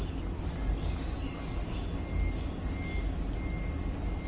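Steady low kitchen rumble from the stove area, with a faint thin high whistle coming and going.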